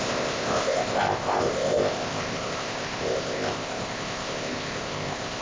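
Steady rushing noise, like running water, with a few short hoot-like calls gliding up and down about one to two seconds in.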